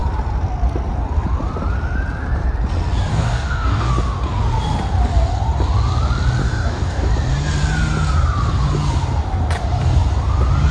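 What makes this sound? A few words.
siren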